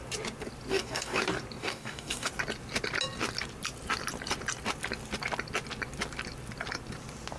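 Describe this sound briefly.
Close-miked chewing of food: faint, irregular wet mouth clicks and soft crunches, with a few louder bites.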